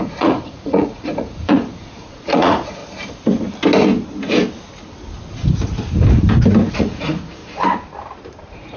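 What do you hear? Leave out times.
Hand work on the lock parts inside a car door.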